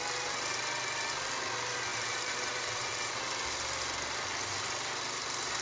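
Film projector running: a steady mechanical whirr with hiss, unchanging in level.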